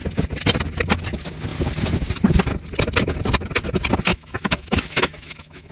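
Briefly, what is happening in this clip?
Irregular metallic clicks and taps of a wrench loosening the nuts on a toilet's two floor bolts, with small handling knocks.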